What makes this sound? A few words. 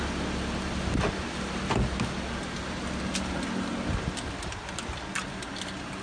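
car engine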